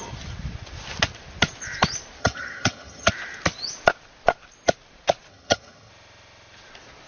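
Wooden pestle pounding spice paste in a wooden mortar: twelve sharp wooden knocks, about two and a half a second, starting about half a second in and stopping about five and a half seconds in.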